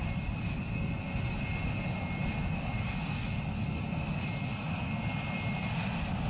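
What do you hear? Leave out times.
A Rockwell B-1B Lancer's General Electric F101 afterburning turbofan engines running as the bomber rolls along the runway: a steady jet rumble with a high-pitched whine over it.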